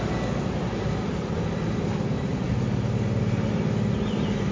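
A motor vehicle's engine running steadily, a continuous low rumble.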